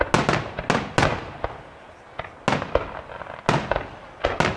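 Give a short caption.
Professional fireworks display.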